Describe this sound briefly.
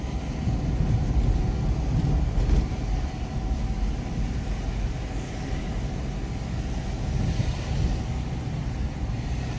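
A car driving slowly on a narrow road, heard from inside: a steady low rumble of engine and tyres.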